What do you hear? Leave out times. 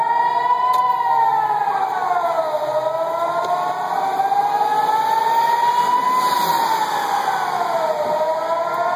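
Civil-defence warning sirens wailing slowly up and down, sounding a rocket alert.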